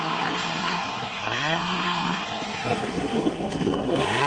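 Two-stroke gas chainsaw revving in repeated throttle bursts, its pitch rising, holding, then dropping about every second and a half, while cutting brush.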